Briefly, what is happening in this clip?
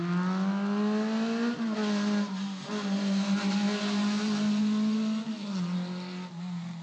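Hatchback slalom race car accelerating hard up the hill.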